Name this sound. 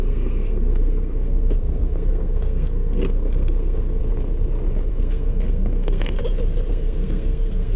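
quadcopter drone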